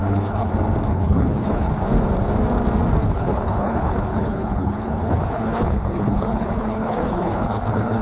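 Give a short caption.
Cheerson CX-20 quadcopter's four brushless motors and propellers whirring steadily, heard close up from its onboard camera, the pitch wavering up and down as the motors change speed in flight.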